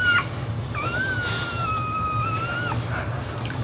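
Boxer bitch whining in labour as she delivers a puppy: a short high whine, then a long, steady, slightly falling whine of about two seconds. A steady low hum runs underneath.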